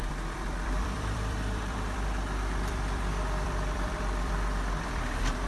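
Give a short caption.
Allis-Chalmers 7080 tractor's six-cylinder diesel engine running steadily as the tractor drives, heard from inside the cab.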